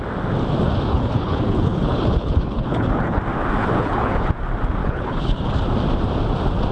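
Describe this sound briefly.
Wind buffeting the microphone over the roar of the Lightning Rod wooden roller coaster train running at speed along its track, loud and continuous with constant clattering.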